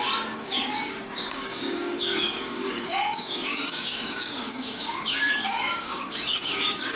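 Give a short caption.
Many saffron finches (canário-da-terra) chirping at once: a dense, unbroken chatter of short, high calls overlapping one another.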